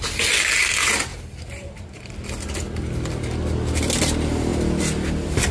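Packing tape pulled off the roll in a loud rasping burst about a second long as it is wrapped around a cardboard parcel, followed by a few shorter crackles of tape and cardboard. A low steady hum rises underneath from about midway.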